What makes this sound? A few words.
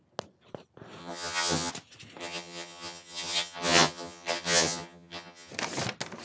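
paper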